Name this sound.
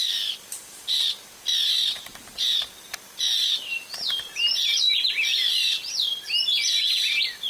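bird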